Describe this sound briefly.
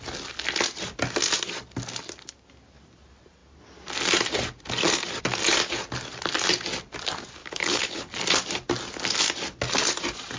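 Thick slime being pressed and kneaded by hand, giving a dense run of sharp crackles and pops.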